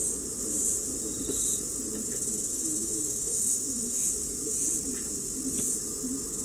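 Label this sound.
insect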